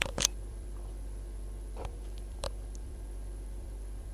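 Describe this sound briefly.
Samsung WF9700N3W front-loading washing machine on its wool cycle: a steady low hum from the turning drum, with scattered short clicks and brief swishes from the wet blankets and water inside it.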